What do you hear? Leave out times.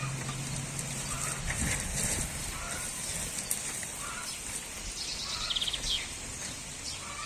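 A short-handled hoe chopping into loose garden soil in irregular strokes, with chickens clucking and birds calling in the background.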